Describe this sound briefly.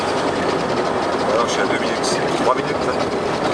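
Car engine droning steadily with tyre and road noise, heard from inside the cabin as the car climbs a steep road.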